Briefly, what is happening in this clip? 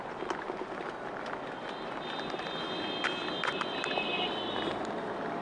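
City traffic heard from inside a moving taxi.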